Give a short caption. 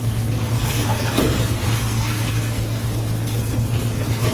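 Tap water running into a kitchen sink, with a steady low hum underneath.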